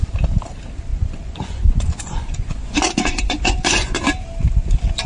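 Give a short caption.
Metal spoon stirring and scraping in a metal cooking pot: rapid, uneven ringing clinks, with short pauses.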